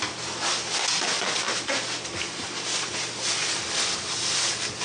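Paper napkin crinkling and rustling as it is handled and pressed to the face. There is a quick run of sharp crackles about a second in, then softer rustling.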